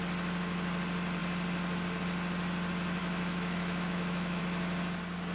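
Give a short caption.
Steady low mechanical hum from running machinery.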